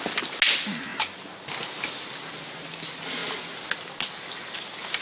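A few sharp, isolated snaps and clicks from kindling being handled and built up over a small smoking campfire. The loudest comes under half a second in and another about three and a half seconds in.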